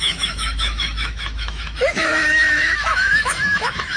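Laughter: a quick run of short, high-pitched laughs, with one longer held note about two seconds in.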